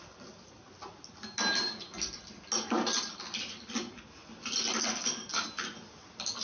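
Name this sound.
spoon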